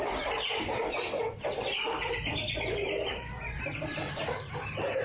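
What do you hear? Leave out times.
Several chickens clucking at once, their calls overlapping.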